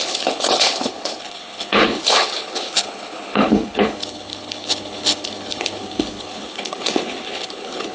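Non-stick frying pan knocking and scraping on a glass hob as an omelette is shaken and flipped, a series of sharp clatters, with the eggs sizzling faintly underneath.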